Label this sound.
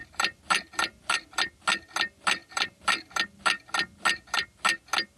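clock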